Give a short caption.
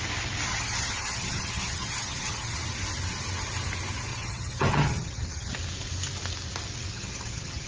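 Shrimp sizzling in butter in a frying pan, a steady hiss, with a few sharp knocks against the pan.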